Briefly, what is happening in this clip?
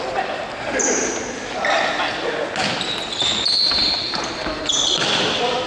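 Futsal play in a gymnasium: indoor shoes squeaking on the wooden floor in many short, high chirps, and the ball being kicked with sharp knocks.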